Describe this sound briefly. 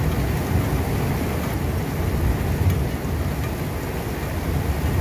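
Steady heavy rain, an even hiss.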